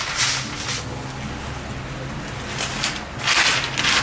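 Clear plastic film crinkling and baking paper rustling as hands cover a dough braid on a baking tray. There is a short rustle near the start and a louder crinkle about three and a half seconds in.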